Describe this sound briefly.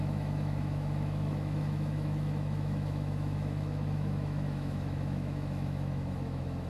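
Farm tractor's diesel engine running steadily under load while working a rotary tiller through a flooded rice paddy.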